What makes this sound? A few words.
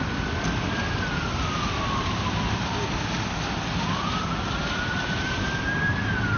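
siren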